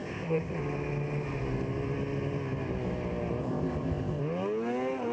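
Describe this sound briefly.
Ski-Doo snowmobile engine running at a steady pace.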